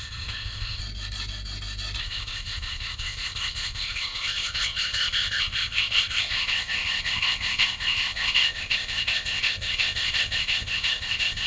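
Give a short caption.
A VG10-core santoku's steel being ground on a coarse 180-grit whetstone.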